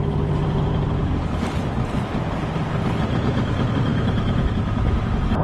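Outboard motor of a small inflatable boat running under way, with the rush of water along the hull.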